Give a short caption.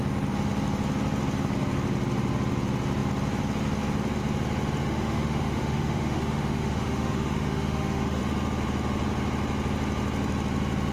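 A motor engine running steadily at low revs: a constant low hum whose loudness does not change.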